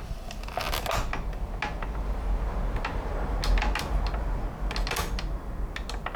Sound effects > Objects / House appliances
squeaking of plastic desk lamp
A pinned rotating desk lamp with an articulated neck that squeaks very hard when moved. Recorded with Zoom H2.
squeaking, plastic, squeak, creak